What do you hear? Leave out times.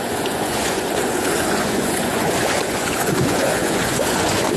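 River water rushing through a riffle around a kayak, with a few sharp splashes from paddle strokes.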